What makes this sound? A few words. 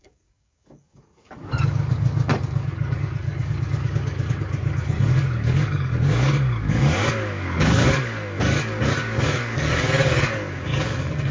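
snowmobile engine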